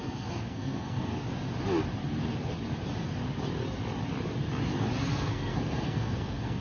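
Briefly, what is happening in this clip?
A pack of enduro dirt bikes passing close by, many motorcycle engines running together in a dense, steady sound.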